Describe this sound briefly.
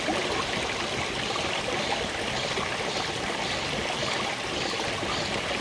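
Stream water flowing and trickling steadily.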